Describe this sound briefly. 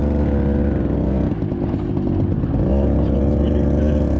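Mini bike's small engine running under way, its note dipping briefly in pitch a few times as the throttle is eased.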